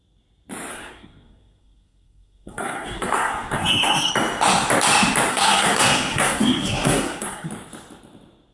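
Table tennis rally: the ball clicks rapidly back and forth off the rackets and the table for about five seconds, starting about two and a half seconds in. One short knock comes about half a second in.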